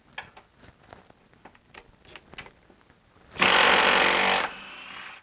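A few faint clicks, then a cordless impact wrench hammers loudly for about a second on a subframe bolt of the BMW X3, then runs on more quietly for about a second before stopping.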